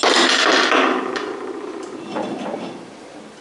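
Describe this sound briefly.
Metal parts of a sewing machine handwheel clinking and clanking as they come off the shaft and are set down: a few light clicks.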